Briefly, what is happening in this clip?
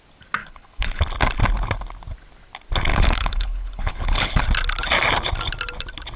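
Irregular scraping, rubbing and knocking of the camera and gear against a boat's side, with several louder noisy bursts and sharp clicks.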